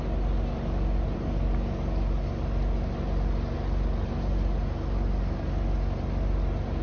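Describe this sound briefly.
Vessel's engine running steadily, heard on board while under way: a deep, even hum with a slow, regular throb.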